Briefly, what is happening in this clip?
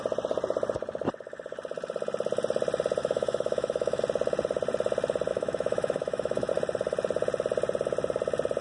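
A fishing boat's engine running steadily as the boat travels across open water.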